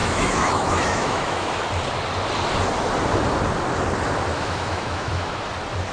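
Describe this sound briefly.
Surf washing onto a sandy beach, a steady rush that swells and eases a little, with some wind rumble on the microphone.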